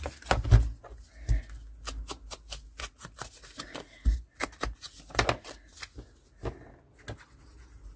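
Paper scraps being handled for a collage: a string of short rustles, crackles and taps, busiest in the middle and thinning out toward the end.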